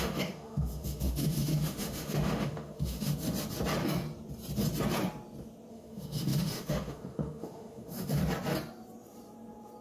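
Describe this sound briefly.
Kitchen knife cutting lemons on a cutting board.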